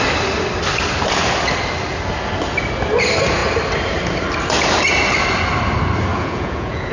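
Badminton rackets striking a shuttlecock several times in a doubles rally, each hit a sharp crack ringing in a large hall, with short squeaks of shoes on the court floor.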